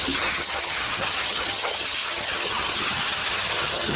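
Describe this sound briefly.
Fire hose nozzle spraying a wide fog of water, a steady hiss.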